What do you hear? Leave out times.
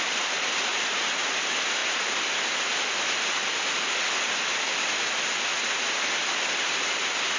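Meltwater stream cascading over rocks: a loud, steady rushing hiss of white water.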